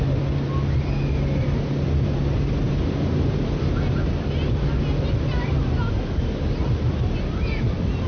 Necoclí, Antioquia, Colombia - Deriva sonora en las playas de Necoclí
A soundwalk around one of Necocli's beaches.
The record was taken during the month of December 2014 on a trip around the Urabá region, Colombia.
11 December 2014